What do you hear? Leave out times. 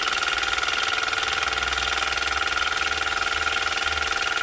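Mamod SE2a toy steam engine running fast, its oscillating cylinder and flywheel making a steady rapid whirring chuff.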